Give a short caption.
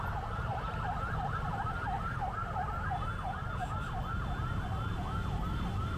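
Emergency vehicle siren wailing in a fast yelp.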